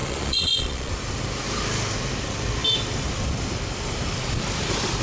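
Motor scooter running while riding, a steady noise mostly low in pitch. Two brief high-pitched chirps come about one second and two and a half seconds in.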